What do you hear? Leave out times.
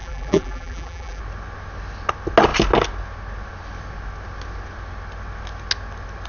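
Scattered sharp clicks and knocks from handling a lidded container and disposable ECG electrodes.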